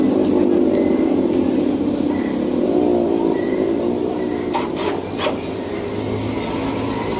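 Cordless drill/driver running while driving screws to fit a cabinet door hinge; the motor hum shifts in pitch as it works. A few sharp clicks come about four and a half seconds in.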